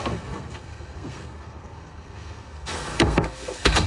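Water splashing for the first few seconds, then a few sharp, loud knocks at a door about three and four seconds in.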